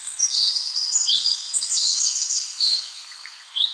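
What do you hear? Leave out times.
Songbirds singing.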